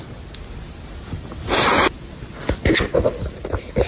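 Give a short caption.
Kitten pawing and biting at a blanket and a knit sweater.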